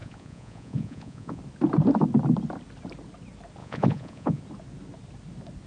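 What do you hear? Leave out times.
Water splashing and knocks against a rowboat as a gill net is hauled in by hand over the side. The sound comes in short bursts.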